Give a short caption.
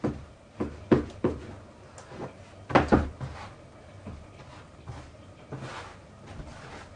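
Bread dough being cut in half with a knife and handled on a floured wooden work table: a series of sharp knocks and taps.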